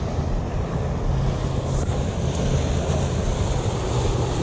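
Wind on the microphone over a steady low hum.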